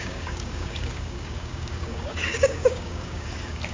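Pool water splashing and sloshing briefly about two and a half seconds in as a swimmer comes up from an attempted backflip, with two short sharp sounds right after, over a steady low hum.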